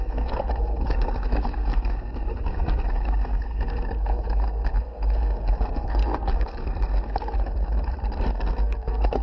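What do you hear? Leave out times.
Steady wind rumble on the microphone and the rattling and knocking of a mountain bike ridden over a bumpy dirt and grass trail, picked up by a camera mounted on the bike.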